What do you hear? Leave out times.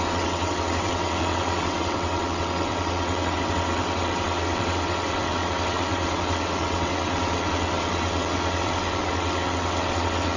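Vapor blasting cabinet.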